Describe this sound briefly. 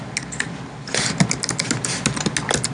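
Computer keyboard being typed on.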